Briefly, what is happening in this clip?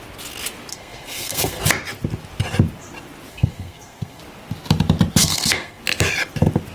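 Kitchen knife scraping the skin off a raw carrot in quick repeated strokes.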